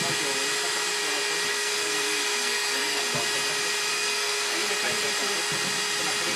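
Electric diamond core drill on its stand, running steadily as its bit cuts a core out of a concrete slab: a constant motor whine over a steady grinding noise.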